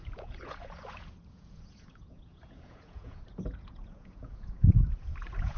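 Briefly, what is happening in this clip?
Canoe paddle strokes: a wooden paddle dipping and pulling through calm water.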